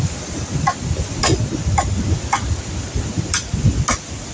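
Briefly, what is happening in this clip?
Hammer driving nails into the timber of a roof frame.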